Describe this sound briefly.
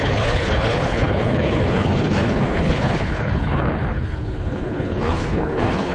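Two-stroke moped engine with a Polini kit and BOOST cylinder head, ridden hard.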